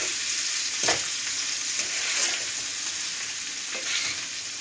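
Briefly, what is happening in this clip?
Ribeye steak and mushrooms frying in butter in a pan.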